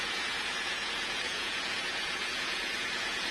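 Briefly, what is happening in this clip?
Band sawmill running steadily, its blade sawing through a teak log.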